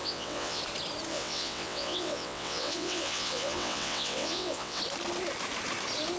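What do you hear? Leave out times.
Turkish tumbler pigeons cooing.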